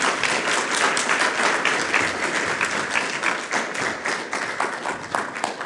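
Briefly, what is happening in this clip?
Audience applauding, many hands clapping at once.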